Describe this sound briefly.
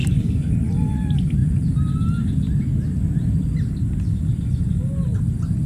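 Outdoor ambience: a steady low rumble throughout, with a few short, faint rising and arching calls scattered through it, about five in all, and a thin steady high hiss.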